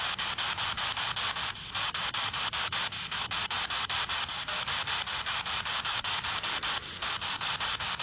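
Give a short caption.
Spirit Box radio scanner sweeping through stations.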